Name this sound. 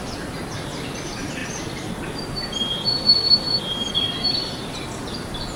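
songbird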